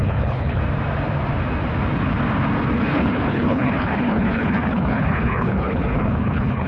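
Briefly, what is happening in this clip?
Airbus A319's twin turbofan engines spooling up to takeoff thrust.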